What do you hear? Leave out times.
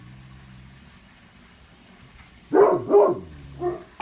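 Great Pyrenees barking on watch at a window: deep, short barks, some single and some in quick pairs, at irregular intervals.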